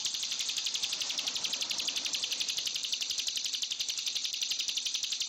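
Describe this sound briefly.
Bar-winged prinia (ciblek) singing a continuous, rapid, high buzzing trill with no break.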